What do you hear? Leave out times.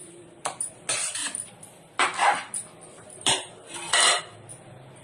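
Steel spoon scraping and knocking against a kadai while stirring thick haleem, in several short clattering bursts.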